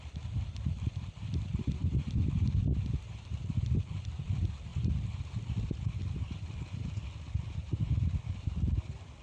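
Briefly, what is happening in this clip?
Wind buffeting the microphone in irregular low rumbles that swell and fade, over a faint steady high hiss of outdoor ambience.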